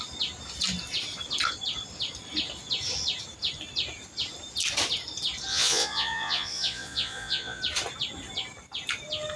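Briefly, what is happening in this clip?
Close-up eating sounds of a person chewing curry and rice eaten by hand: irregular wet mouth clicks and smacks.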